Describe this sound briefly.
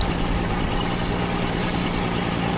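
An engine running steadily at low revs.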